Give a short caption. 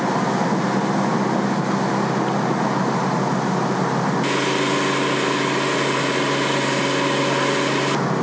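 Steady road and engine noise of a moving car, heard from inside the car, with a low hum.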